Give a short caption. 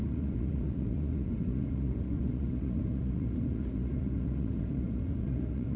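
Steady cabin noise inside a jet airliner in flight: a deep, even rumble of engines and rushing air, with a faint steady whine above it.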